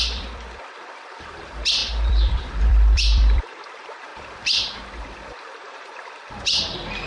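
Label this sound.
ultramarine grosbeak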